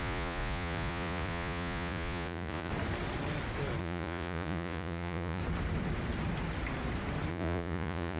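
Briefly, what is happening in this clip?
Torrential rain beating down on a flooded street: a steady, loud, dense hiss.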